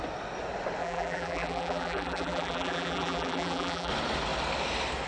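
Motor vehicle noise: a steady rush of engine and road sound with a low rumble underneath, swelling about three to four seconds in and easing off near the end.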